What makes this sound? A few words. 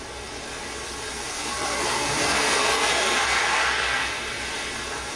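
sea waves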